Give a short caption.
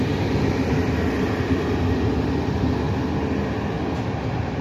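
Macedonian Railways class 461 electric locomotive running with its passenger train: a steady drone from its traction motors and cooling fans, with whining tones that rise and fall.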